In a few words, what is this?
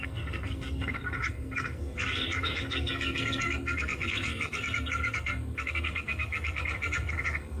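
bird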